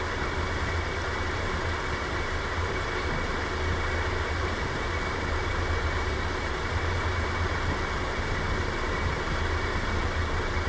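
Fish-roe fritters frying in hot oil in an iron kadai on low heat: an even, steady sizzle over a constant low hum.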